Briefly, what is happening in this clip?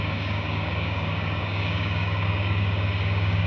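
Steady low drone of aircraft engines heard from inside an aircraft cabin, with a strong constant hum under a noise hiss. It starts and stops abruptly.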